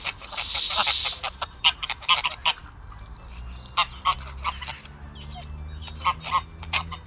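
Geese honking: many short, loud calls in irregular bursts, with a brief rush of noise about half a second in.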